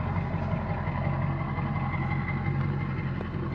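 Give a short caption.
Tow truck's engine running steadily, a continuous low hum.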